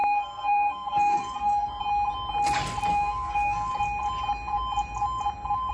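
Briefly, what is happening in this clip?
Level crossing warning alarm.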